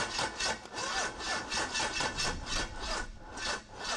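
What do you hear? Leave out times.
A 12-valve Cummins 5.9 L inline-six diesel on an engine stand, cranked by its starter without firing: a slow, rhythmic chugging.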